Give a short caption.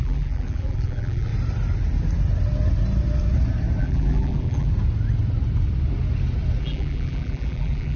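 Street and traffic noise, loud and steady.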